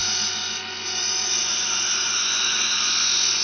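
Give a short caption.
Wood lathe running with a steady motor hum while a turning tool cuts the spinning cedar blank in a loud hiss.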